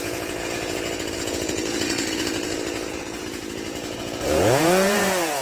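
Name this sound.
chainsaw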